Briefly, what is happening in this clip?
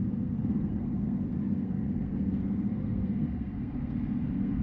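A river boat's engine running steadily underway: a continuous low drone.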